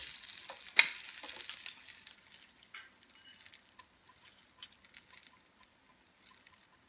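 Banana wontons frying in shallow oil, sizzling and crackling, strongest at first and fading to faint crackles. A sharp click about a second in.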